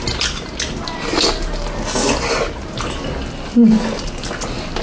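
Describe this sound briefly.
Wet chewing and lip-smacking of people eating pork knuckle and noodles, with scattered small clicks from the mouth.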